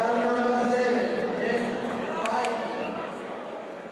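Voices in a large hall shouting long, drawn-out calls, the kind of yelling spectators and corners give during a kickboxing bout. There is a sharp smack about two and a half seconds in.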